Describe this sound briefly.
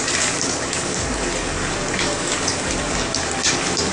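Whole spices (bay leaves, whole garam masala, dried red chillies and cumin seeds) sizzling and crackling in hot mustard oil in a kadai.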